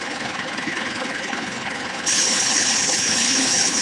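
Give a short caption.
SYZG wheel loader's diesel engine running steadily while it works.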